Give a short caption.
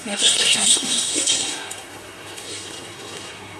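Fries being tipped out of a perforated fryer basket onto a paper-lined plate: clattering knocks of the basket against the plate and cookware.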